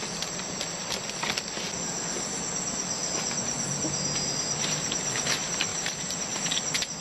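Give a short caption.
Tropical forest insect chorus.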